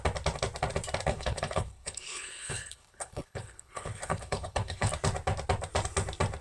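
Paint pen's valve tip being pumped against paper: rapid plastic clicks, several a second, in two runs with a short pause about two and a half seconds in. The pen is being primed and the paint has not started to flow yet.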